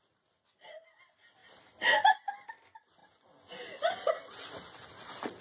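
A person laughing in short breathy bursts, starting about one and a half seconds in.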